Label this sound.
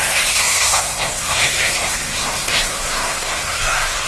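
garden hose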